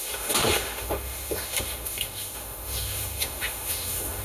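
Hands handling parts of a Stihl 031AV chainsaw while removing its recoil starter: one sharp knock about half a second in, then a scatter of small clicks and taps, over a low steady hum.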